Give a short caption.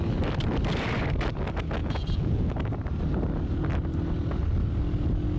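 A motor running steadily under loud wind rumble on the microphone, its faint hum creeping slowly higher, with a few louder gusts of noise.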